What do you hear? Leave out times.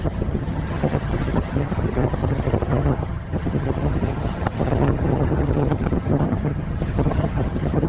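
Wind buffeting the camera microphone over the steady low rumble of a moving safari vehicle.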